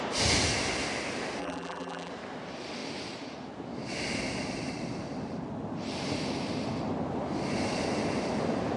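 A person breathing slowly and audibly in and out through the nose, about five long breaths of a second or two each, in a resting yoga pose. Underneath is a steady wash of surf.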